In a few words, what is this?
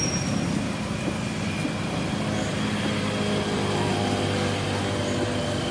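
engine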